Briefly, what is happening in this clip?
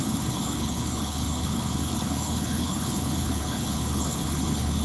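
Steady machinery noise of airport ramp equipment.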